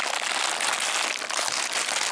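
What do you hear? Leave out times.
Clear plastic film wrapping crinkling and rustling as it is pulled off by hand.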